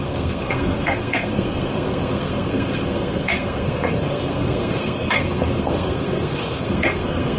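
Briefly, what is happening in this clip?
Wooden spatula stirring and scraping flour through hot oil in a stainless steel frying pan, cooking a roux for béchamel sauce, with short knocks and scrapes of the spatula against the pan now and then.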